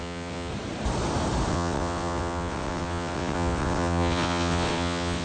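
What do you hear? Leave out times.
Ocean surf breaking and washing up a sandy beach among rocks, swelling and easing in slow surges. In the later part, wind buffets the microphone with a low, gusty rumble.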